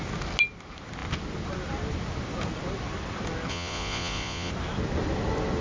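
A single sharp click with a short metallic ring about half a second in, followed by faint, steady background noise.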